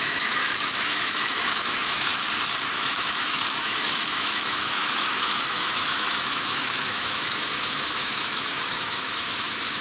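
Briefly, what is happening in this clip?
TT-gauge model trains running on the layout's track: the small electric motors and wheels on the rails make a steady, even noise.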